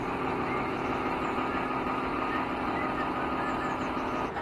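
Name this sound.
engine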